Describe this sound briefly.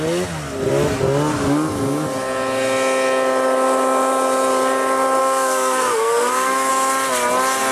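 Two-stroke mountain snowmobile engines revving up and down through deep powder.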